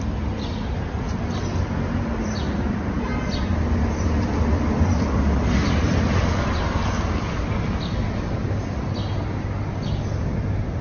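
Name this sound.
bird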